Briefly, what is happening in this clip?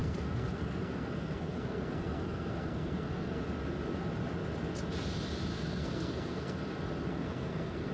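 Inside the cab of an SNCF BB 27300 electric locomotive running along the line: a steady low rumble of wheels on rail with a constant thin whine.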